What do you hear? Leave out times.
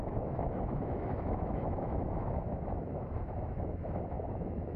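Triumph Bonneville T100's parallel-twin engine running steadily on the move, mixed with heavy wind noise on the camera's microphone.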